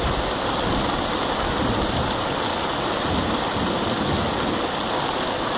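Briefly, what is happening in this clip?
Heavy rain pouring down steadily, a constant even hiss.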